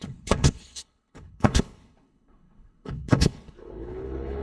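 Pneumatic framing nailer firing nails into lumber: several sharp shots, some in quick pairs, in the first two seconds and again about three seconds in. Near the end a motor starts up, its hum rising in pitch and then holding steady, typical of the air compressor kicking on to refill after the nailing.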